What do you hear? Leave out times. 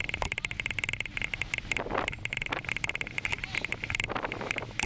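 Bicycle riding over paving, its metal wire front basket and frame rattling in a dense run of small clicks, with low wind rumble on the microphone.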